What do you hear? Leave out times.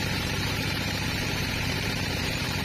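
Large sawmill band saw running steadily, its drive making a constant machine drone with several steady tones while a big log is sawn lengthwise into a slab.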